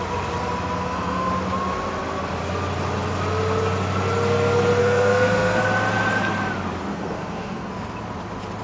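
Car engine heard from inside a moving car, with a whine that rises slowly in pitch as the car speeds up, louder in the middle, then cuts off about six and a half seconds in as the engine eases.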